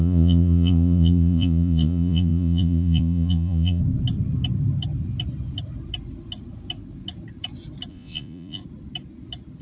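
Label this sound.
car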